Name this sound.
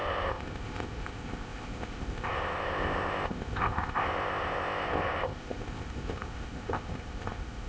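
door buzzer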